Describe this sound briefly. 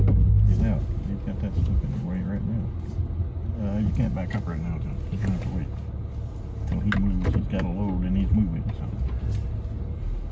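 A car's engine running, a steady low rumble heard from inside the cabin as the car slowly backs up.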